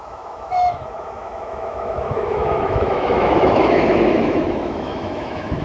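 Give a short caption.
Electric locomotive hauling a train of passenger coaches passing at speed.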